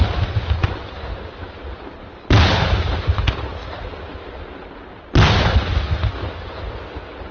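Aerial firework shells bursting overhead: three loud booms, about two and a half to three seconds apart, each followed by a long rolling echo that slowly dies away, with a few smaller cracks between them.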